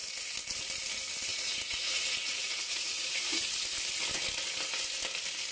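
Oil tempering with garlic and dried red chillies in an aluminium pot bursts into a loud, steady sizzle the moment fresh leaves are dropped in, with a metal ladle stirring through it.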